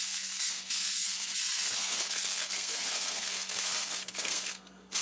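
Aluminium foil crinkling and rustling as a sheet is pressed and wrapped over by hand, with a brief pause near the end.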